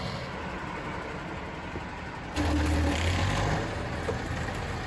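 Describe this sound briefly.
Small petrol engines on fire-service equipment being started and left running, one machine after another with abrupt changes between them. The first is a portable red power unit.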